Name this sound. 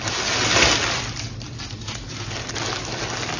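plastic bag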